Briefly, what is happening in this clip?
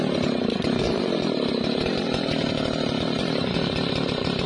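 Large two-stroke chainsaw cutting through the thick trunk of a felled trembesi tree at full throttle.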